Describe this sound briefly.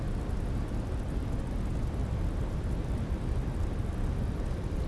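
Steady low rumbling background noise.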